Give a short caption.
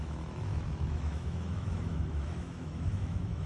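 Tunnel car wash machine running: water jets spraying and rotating brushes scrubbing a car, with a steady low rumble under an even hiss of spray.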